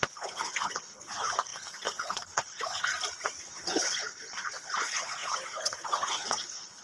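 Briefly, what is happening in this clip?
Shallow floodwater sloshing and splashing around the feet of people wading through it, irregular splashes over a steady rush of flowing water.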